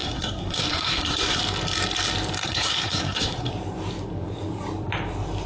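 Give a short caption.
Hands swishing saury fillets through a stainless-steel bowl of ice water.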